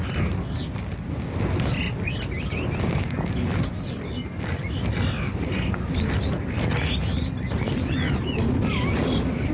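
Birds chirping and calling in short, quick phrases, faint against the yard's background. Light clicks and scrapes come from small fish being cut on a boti's fixed curved blade.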